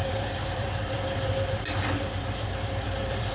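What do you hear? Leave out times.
A metal utensil clinking and scraping against a ceramic plate while an egg roll filling is spread and arranged, with scattered sharp clinks over a steady low hum.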